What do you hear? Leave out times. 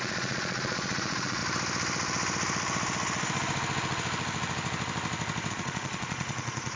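Piston air compressor supplying a spray gun runs loudly.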